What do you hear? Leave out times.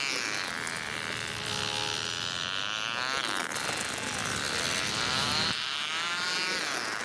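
Tiny glow-less model diesel engines of 1950s IC rail cars buzzing at high revs.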